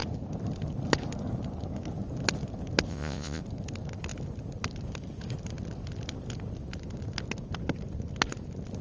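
Fire burning in a fireplace, faint: a steady low rumble of flame with irregular sharp crackles and pops scattered through it, a few louder than the rest.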